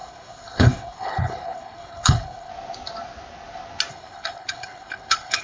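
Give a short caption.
Sharp clicks and taps of a phone motherboard being set into and secured in a board holder.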